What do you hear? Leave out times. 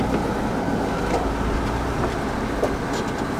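Ford Bronco heard from inside the cabin, its engine and drivetrain giving a low, steady rumble as it crawls over a rocky trail, with a few light knocks.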